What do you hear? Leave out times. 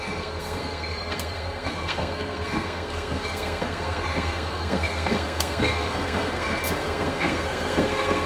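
Reading and Northern diesel-electric locomotive 3057 approaching and passing at low speed: its diesel engine runs with a steady deep hum and a steady high whine, growing louder as it comes close, with wheels clicking over the rails as it goes by.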